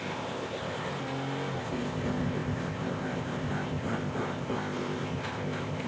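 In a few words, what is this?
pickup truck engine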